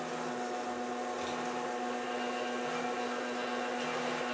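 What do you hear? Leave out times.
Electric motors of a homemade painting robot arm whirring steadily as it moves a paint roller against a wall.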